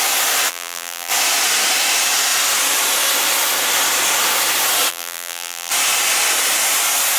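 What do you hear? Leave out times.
Greenworks Pro 2200 PSI electric pressure washer: after a click.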